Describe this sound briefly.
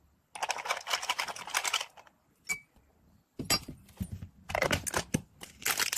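Thin plastic food bags crinkling and dried hay rustling as they are handled, with sharp clicks and knocks of a plastic storage box and its lid.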